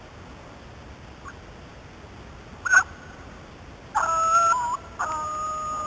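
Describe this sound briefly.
Beagles baying in the brush, giving tongue as they trail a rabbit.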